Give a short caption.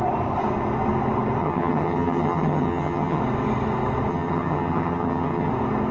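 T-72 tank's V-12 diesel engine running steadily, heard close up from a camera mounted on the tank.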